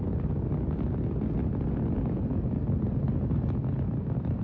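Rocket engines firing during launch: a loud, steady, deep rumble.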